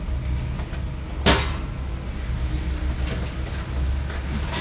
11.10.2008 11:00
planierraupe zerkleinert steine zwischen den gleisen
construction set, caterpillar crunching flagging between tracks.
Berlin, 11 October 2008, 11:00